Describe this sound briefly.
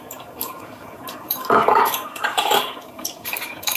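Metal chopsticks clicking and scraping against ceramic bowls and plates, in scattered short clicks.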